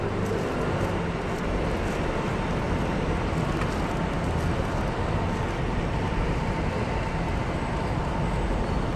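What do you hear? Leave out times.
Steady vehicle rumble of urban traffic, even in level throughout, with a faint thin steady whine running over it.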